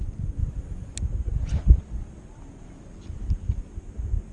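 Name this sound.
handling noise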